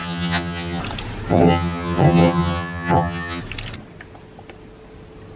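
Wooden spoon stirring fettuccine through thick cream sauce in a frying pan: wet, sticky squelching with a few sharper smacks about one and a half and two and a half seconds in. About three and a half seconds in it drops to a faint steady hum.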